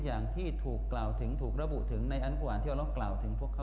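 A man speaking into a microphone, over a constant high-pitched whine and a low steady hum.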